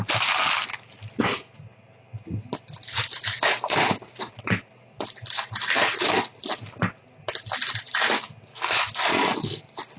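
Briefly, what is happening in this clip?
Foil and clear plastic trading-card pack wrappers being torn open and crinkled by hand, in repeated irregular bursts of crackling.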